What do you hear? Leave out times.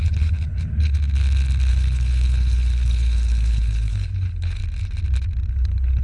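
Small scooter engine running on the move, its note rising and falling several times with the throttle, over a heavy low wind rumble on the microphone.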